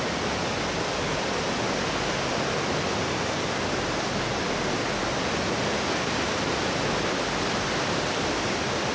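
A large waterfall pouring over a rock ledge: a steady, full rush of falling water.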